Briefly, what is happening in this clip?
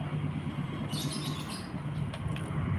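A steady low mechanical hum, like an engine running, with three short bursts of rustling scrapes.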